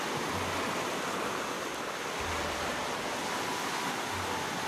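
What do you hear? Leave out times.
Ocean surf washing steadily over rocks on the shore, a constant rush of breaking waves.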